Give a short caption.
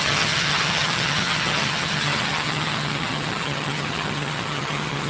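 Rushing water.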